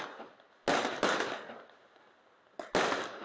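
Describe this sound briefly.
Fireworks display going off at close range.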